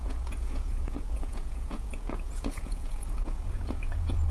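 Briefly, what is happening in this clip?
Close-up chewing of pressed edible chalk.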